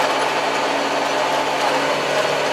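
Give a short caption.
Kubota 75 hp tractor's diesel engine running steadily at an even speed, heard from inside the cab.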